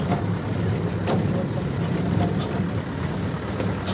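Safari bus engine running as the bus drives along a dirt forest track, a steady low drone with a few faint knocks or rattles.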